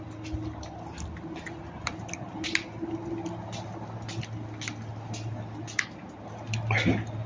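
Light, irregular clicks and scuffs of a person and a small leashed dog walking on a concrete walkway, over a low steady hum, with a brief louder sound about six and a half seconds in.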